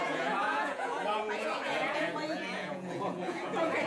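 Several people talking over one another at once: lively group chatter.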